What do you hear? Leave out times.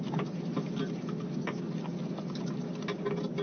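Wooden spoon stirring a coconut-milk and gelatin mixture in a stainless steel saucepan: liquid swishing, with irregular light knocks and scrapes of the spoon against the pan, over a steady low hum.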